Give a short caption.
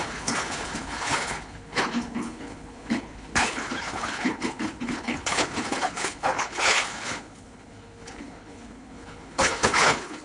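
Excavator fitted with a demolition grapple tearing apart a scrapped vehicle: the diesel engine and hydraulics run with a steady low hum under repeated crunching, clanking and scraping of sheet metal.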